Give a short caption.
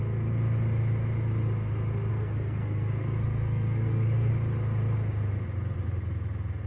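Vehicle engine running at a steady speed while driving slowly along a dirt road.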